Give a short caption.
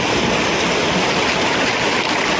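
Shallow, stony river running with a steady rush of water, with a few faint clicks.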